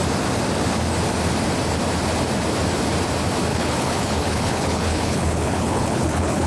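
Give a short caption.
Steady in-flight noise inside a tanker aircraft's boom operator station during air-to-air refuelling: a rushing hiss of airflow and engines over a low, steady drone.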